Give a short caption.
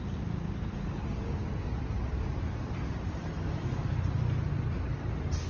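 Steady street traffic noise.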